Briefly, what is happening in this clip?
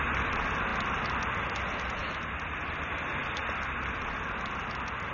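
Liquid liposuctioned fat streaming from a slit plastic bag into an enamel pot: a steady, even trickling hiss.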